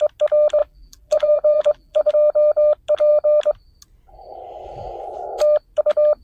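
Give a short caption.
Morse code from the Xiegu X6100 transceiver: a single steady mid-pitched note keyed on and off in quick dots and dashes, in groups separated by short pauses. Several brief bursts of radio static fall between the groups.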